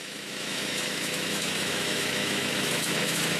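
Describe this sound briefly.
PowerSmart 209cc gas walk-behind mower running with its blade spinning, freshly started for the first time, while it bags leaves and grass.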